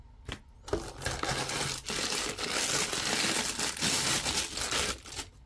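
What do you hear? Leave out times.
Packaging being unwrapped and handled.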